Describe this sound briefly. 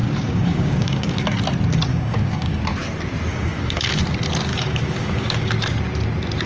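Several cats crunching dry kibble from small dishes, with irregular sharp clicks and crackles as teeth bite down and the dishes are knocked.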